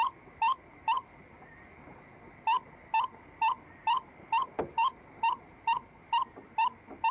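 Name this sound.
waterhen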